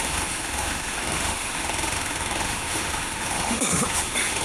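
Farm tractor engine running steadily as it tows a trailer loaded with a combine harvester onto a wooden ferry ramp. A single loud, sudden sound cuts in near the end.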